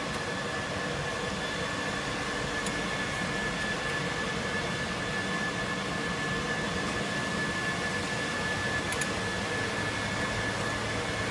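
Steady noise of a running rubber extrusion and microwave vulcanization line: an even hum and hiss with a constant high whine over it.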